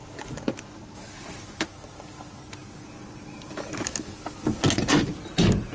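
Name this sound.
door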